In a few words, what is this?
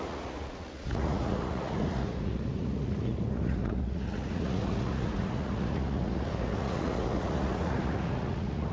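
ocean waves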